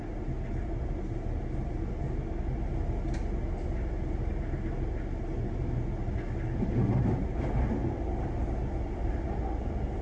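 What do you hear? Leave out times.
Docklands Light Railway train running, heard from inside its front car: a steady rumble of wheels on rail.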